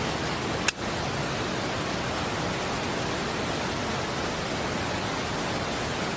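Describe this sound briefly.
Steady rushing hiss of water.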